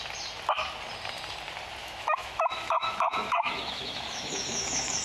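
Turkey gobbling: one short call about a second in, then a longer run of about five quick notes a couple of seconds later. A songbird sings high and faint near the end.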